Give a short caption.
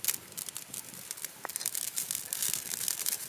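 Continuous crackling and sizzling from a pot of castor seed mash cooking over a small wood fire, full of sharp little crackles.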